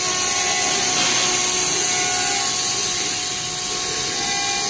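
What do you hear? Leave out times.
CNC router spindle milling an aluminium panel: several steady high-pitched tones from the spindle and cutter over a loud, steady hiss.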